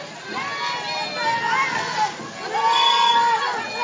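Children's voices shouting slogans in a crowd, with one long drawn-out call near the end.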